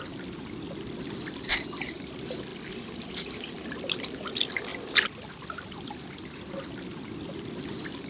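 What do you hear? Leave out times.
Water trickling and running in a shallow stream, with a few short, louder sharp sounds.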